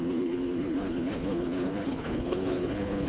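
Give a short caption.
Two-stroke dirt bike engine being ridden hard, its pitch climbing and falling again and again as the throttle is worked and gears change.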